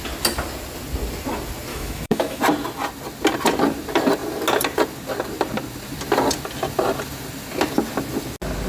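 Irregular light clicks, taps and knocks of hand tools and metal parts being handled during repair work. A low steady hum comes in near the end.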